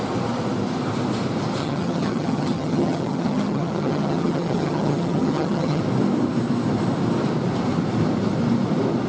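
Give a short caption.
Diesel-hauled freight train passing close by.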